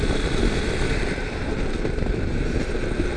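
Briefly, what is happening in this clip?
Yamaha Serow 250's air-cooled single-cylinder engine running under way, mixed with wind buffeting on the microphone.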